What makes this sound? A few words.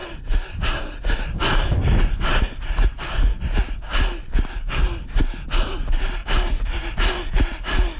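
breathing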